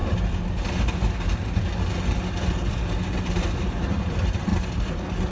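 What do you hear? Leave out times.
Plow truck's engine running steadily under load, heard from inside the cab.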